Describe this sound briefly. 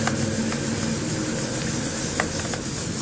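Cotton balls rubbing machine oil over bond paper on a table, a steady scrubbing.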